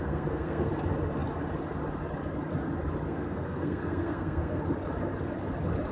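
Steady road and engine rumble inside the cab of a 2003 GMC Sierra pickup being driven. The freshly rebuilt front end gives no rattle.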